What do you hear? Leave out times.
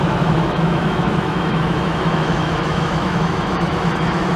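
Airbus A321neo's two Pratt & Whitney PW1130G geared turbofans at takeoff thrust through the takeoff roll and climb-out.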